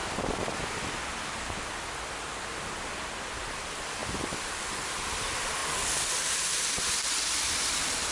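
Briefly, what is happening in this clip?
Wind rumbling on the microphone over steady outdoor street noise.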